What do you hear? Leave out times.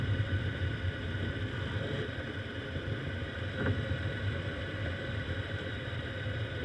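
Car driving along an ice-covered street.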